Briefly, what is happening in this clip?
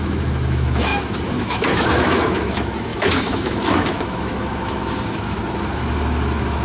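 Automated side-loader arm on a refurbished 2009 Autocar dual-axle garbage truck picking up and dumping a trash cart. The engine drone steps up and down in pitch while it drives the arm's hydraulics, and the cart knocks against the hopper many times as it is shaken out and set back.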